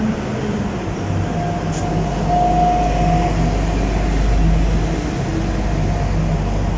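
Street traffic: a motor vehicle passing, its low engine and tyre rumble swelling through the middle and easing near the end, with a brief steady whine about two and a half seconds in.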